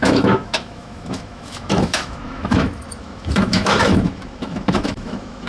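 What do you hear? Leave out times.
Irregular knocks, clatter and rattles of plastic and metal washing-machine parts being handled and moved while the machine is taken apart, a dozen or so sharp knocks at uneven gaps.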